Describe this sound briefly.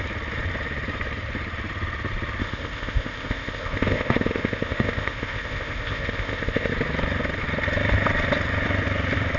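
Dirt bike engine running as the bike rides a rough forest track, the throttle opening up a few times. Occasional sharp knocks and rattles come from the bike over the bumpy ground.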